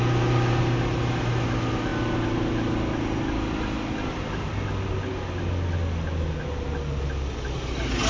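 Car engine running at low road speed, heard from inside the cabin with steady tyre and road noise; the engine note drops lower about four and a half seconds in as the car slows. A brief hiss near the end is the loudest moment.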